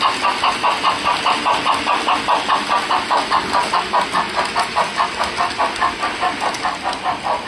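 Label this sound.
model train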